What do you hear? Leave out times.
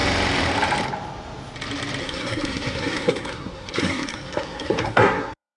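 Industrial lockstitch sewing machine running as it stitches a folded fabric strip onto the seam of a silk skirt.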